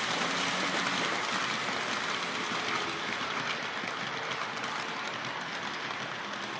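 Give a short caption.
HO scale model train rolling along the layout track: a steady rumble and click of the small wheels on the rails.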